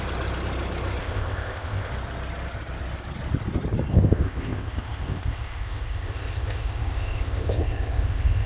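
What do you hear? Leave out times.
Nissan D21's 2.0-litre four-cylinder engine idling steadily, heard over the open engine bay.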